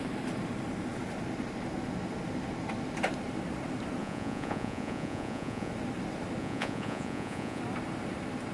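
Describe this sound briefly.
Steady cabin drone of a Boeing 767-300 airliner on descent, heard inside the cabin at a window seat beside the engine: an even rush of engine and airflow noise with a faint steady whine.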